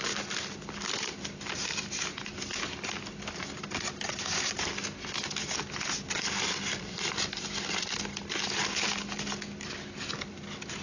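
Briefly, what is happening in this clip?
A large sheet of origami paper crinkling softly as fingers fold and crease it, with scattered crisp crackles and rustles throughout.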